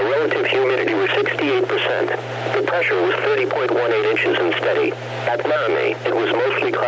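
Only speech: a NOAA Weather Radio announcer voice reading the weather report, heard as a radio broadcast and cut off in the treble, with a steady low hum underneath.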